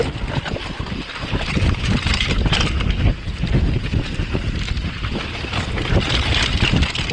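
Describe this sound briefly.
Downhill mountain bike rattling and clattering over a dry dirt and rock trail, with wind buffeting the microphone.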